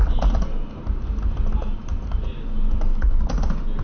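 Typing on a computer keyboard: irregular key clicks, with a denser run of clicks about three and a half seconds in.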